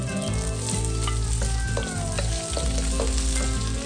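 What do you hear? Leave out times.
Sliced onion and bell pepper sizzling as they hit hot oil in a stainless steel wok, stirred with a wooden spatula that scrapes around the pan.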